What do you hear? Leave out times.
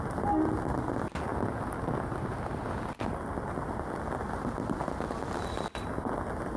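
Heavy monsoon rain falling steadily, a dense pattering hiss close to the microphone. A low rumble.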